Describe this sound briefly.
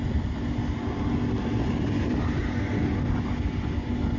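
Mercedes-Benz Actros truck running on the road: a steady drone of engine hum and road rumble.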